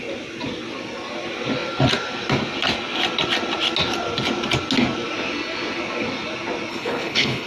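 Irregular sharp clicks and taps of small hand tools working on a CRT TV circuit board, bunched between about two and five seconds in, with a faint steady whine for a few seconds in the middle.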